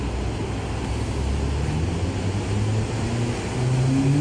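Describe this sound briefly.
Honda CR-V 2.0-litre four-cylinder engine running on a hub dyno.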